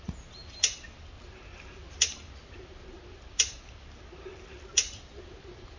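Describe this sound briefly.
Electric fence energizer ticking faintly.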